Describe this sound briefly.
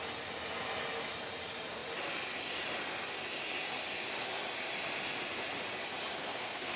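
Oxy-fuel torch with a brazing tip, its flame hissing steadily while it heats the steam pipe joint for brazing.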